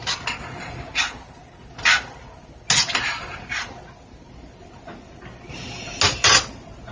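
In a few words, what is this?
spoon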